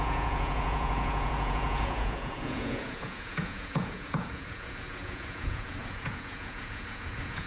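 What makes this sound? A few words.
welder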